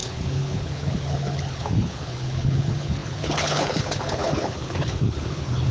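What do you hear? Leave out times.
A socket wrench on a long extension bar turning a bolt on a small motorcycle engine.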